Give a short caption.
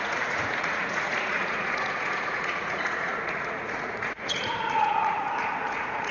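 Spectators in a sports hall applauding and talking, with now and then the sharp click of a table tennis ball being hit.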